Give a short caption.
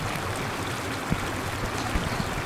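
Steady rushing hiss of water spraying and falling from a scaffold-frame artificial rain shelter, with gusts of low rumble.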